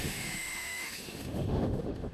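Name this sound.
chainsaw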